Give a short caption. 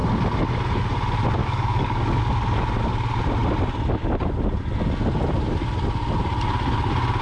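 Royal Enfield Himalayan's single-cylinder engine running steadily as the motorcycle is ridden slowly over a potholed road.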